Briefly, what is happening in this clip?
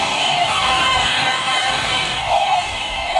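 A battery-powered plastic toy train running round its plastic track, with a steady whirring hiss and rhythmic chugging pulses.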